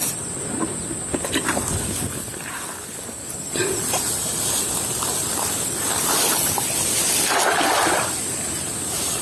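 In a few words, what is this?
water splashing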